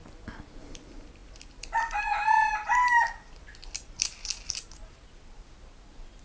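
A rooster crowing once in the background, faint, starting about one and a half seconds in and lasting over a second. Faint clicks and a brief rustle come from the plastic chest mount being handled.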